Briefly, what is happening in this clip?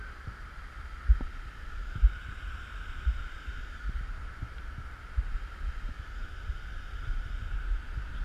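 Steady rush of muddy flash-flood water pouring down a sandstone waterfall, under a low wind rumble on the microphone.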